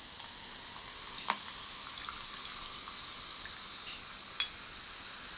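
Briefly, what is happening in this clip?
Orange fizzy pop poured from a plastic bottle onto ice in a glass tankard.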